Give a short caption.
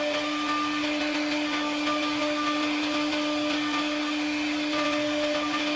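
CNC router spindle running at a steady, high, unchanging pitch while its bit carves relief patterns into a wooden door panel, with a hiss of cutting noise under the motor tone.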